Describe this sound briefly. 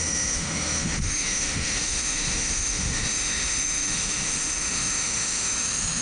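De Havilland Canada DHC-6 Twin Otter's twin turboprop engines running as it rolls out and taxis on a gravel strip: a high turbine whine that slowly shifts in pitch over the propeller noise.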